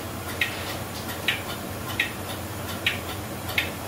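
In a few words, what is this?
ticking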